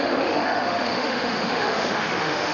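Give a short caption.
Canard delta-wing jet fighter flying past overhead.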